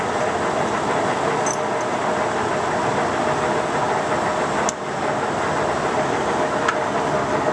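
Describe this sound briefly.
Large Leblond Model NI heavy-duty engine lathe running under power, a steady mechanical hum of motor and spindle gearing, broken by a few sharp clicks.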